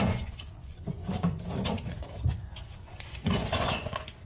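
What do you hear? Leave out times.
Metal clanks, knocks and a short rattle as a used rear drum brake assembly is handled on a concrete floor.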